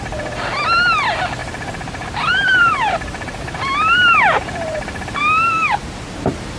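Newborn kitten mewing: four high-pitched cries about a second and a half apart, each rising and then falling away. A single short click follows near the end.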